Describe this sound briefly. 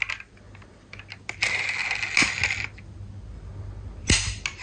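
Diecast toy cars clacking against each other and against a hard surface as they are handled and set down: scattered sharp clicks and a few short clattering rattles.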